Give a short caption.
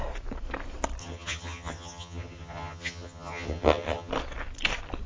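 A person eating close to the microphone, a mouthful of black bean noodles: steady, irregular chewing with wet mouth clicks and small crunches.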